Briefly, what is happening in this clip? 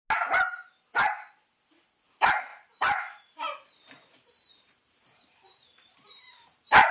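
Young Yorkshire terrier barking: short, sharp yaps in groups of two or three, about nine in all.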